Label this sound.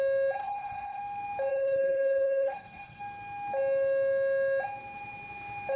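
level crossing siren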